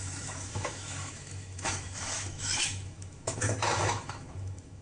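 Metal tongs clinking and scraping against an iron tawa and a stainless steel plate as a cooked paratha is lifted off and set down: a clink at the start, another about one and a half seconds in, and a quick cluster of clinks around three and a half seconds in.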